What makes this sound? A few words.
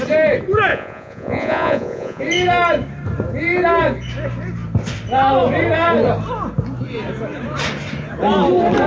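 vehicle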